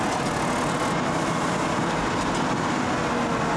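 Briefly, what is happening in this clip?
Volvo L150H wheel loader's six-cylinder diesel engine running steadily while working.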